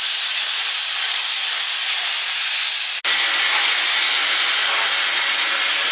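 Hand-held hair dryer blowing on wet hair: a steady, airy hiss that breaks off for an instant about halfway through.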